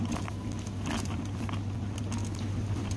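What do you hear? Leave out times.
Shopping cart wheels rolling over a supermarket floor: a steady low rumble, with a few sharp clicks and rattles from the cart.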